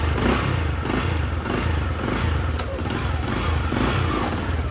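Bajaj Discover 100 motorcycle's single-cylinder four-stroke engine idling steadily, with a couple of light clicks, one about three seconds in and one near the end. No clutch squeal: the sign that the new clutch discs and fresh oil have cured the dried-out, sticking clutch.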